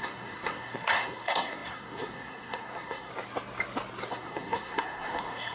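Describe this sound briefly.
Close-up eating sounds: chewing and soft mouth noises, with small clicks of metal chopsticks and a spoon against dishes.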